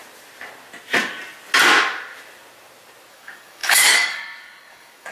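Sharp metal clacks from the receiver of a Barrett M82A1 .50-calibre rifle as its bolt is worked: a light click, then two loud clacks about two seconds apart, the second ringing briefly.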